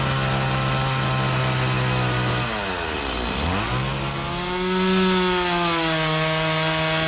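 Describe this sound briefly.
Stihl two-stroke chainsaw cutting into jackfruit-root wood.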